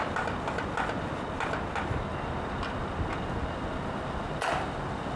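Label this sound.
toy blaster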